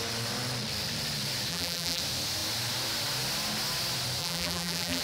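Demolition derby cars' engines running and revving together on the track, very loud and steady.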